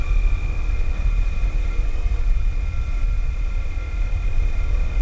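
T-motor U8 Pro 100KV brushless outrunner motor spinning a large propeller steadily at about two kilograms of thrust, drawing around 120 watts. A steady high whine sits over heavy low buffeting from the propeller's airflow.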